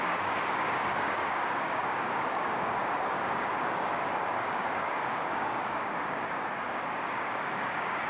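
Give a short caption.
Four rear-mounted Soloviev D-30KU turbofans of an Ilyushin Il-62M airliner as it climbs away.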